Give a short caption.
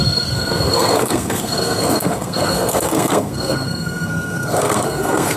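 Scale RC 4x4 crawler truck's electric motor and drivetrain whining in stop-start pulls, with the tyres and a towed log trailer crunching over loose dirt and small stones.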